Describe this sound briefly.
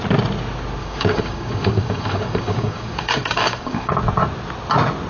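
Small screwdriver working the screws of a scale RC roof rack, with scattered light clicks and knocks as the metal rack and plastic parts are handled.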